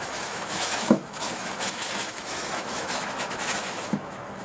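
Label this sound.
plastic bag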